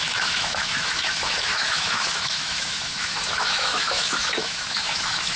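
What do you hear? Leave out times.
Food frying in hot oil: a steady sizzle with many small crackles and pops.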